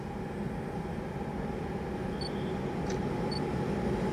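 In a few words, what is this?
freight train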